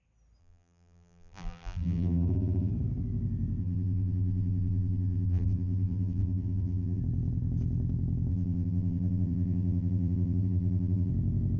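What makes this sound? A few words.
car engine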